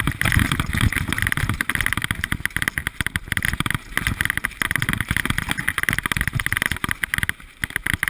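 Mountain bike descending fast on a rough dirt forest trail: a continuous clatter of irregular knocks and rattles as the bike jolts over the ground, over a steady rush of tyre and air noise.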